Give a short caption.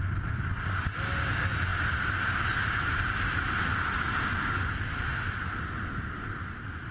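Rushing wind buffeting the camera microphone during fast speed-flying flight.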